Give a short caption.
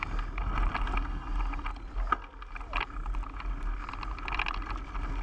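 Trek EX7 29er mountain bike rolling fast over a dirt singletrack, heard from a camera on the bike: a steady low rumble of tyres and wind on the microphone, with frequent clattering knocks as the bike bounces over bumps.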